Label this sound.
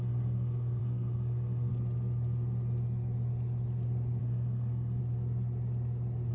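milk frother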